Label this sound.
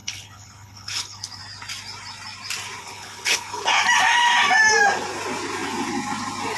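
rooster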